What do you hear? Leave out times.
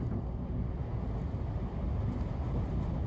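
Steady low rumble of a 521-series electric train running, heard inside the passenger cabin: wheels and running gear on the rails.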